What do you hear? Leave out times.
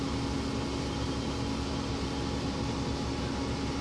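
Interior sound of a New Flyer D40LF bus's Cummins ISL inline-six diesel and Voith automatic transmission pulling away.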